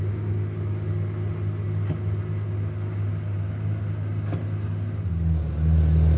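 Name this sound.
car engine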